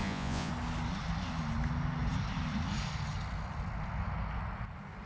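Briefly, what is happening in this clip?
An engine running steadily.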